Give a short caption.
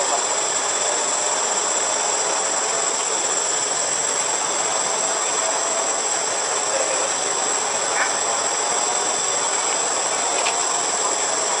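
Insects droning in one steady, continuous high-pitched tone over a soft background hiss, with no change in level.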